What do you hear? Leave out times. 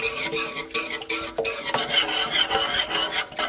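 A wire whisk beating eggs in a large metal pot: rapid, continuous metallic clicking and scraping against the pot's side and bottom, with the pot ringing under the strokes.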